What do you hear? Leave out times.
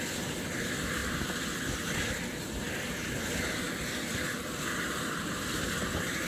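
Eurocopter EC130 helicopter running steadily on the ground, its turboshaft engine and turning main rotor giving an even, unbroken sound.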